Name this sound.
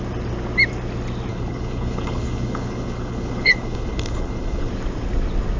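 osprey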